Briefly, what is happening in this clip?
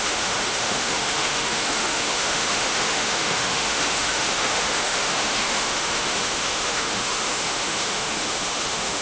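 Steady rain falling.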